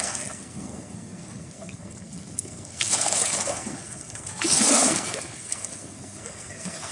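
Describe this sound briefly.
Small waves lapping and splashing over rocks and pebbles at a river's edge.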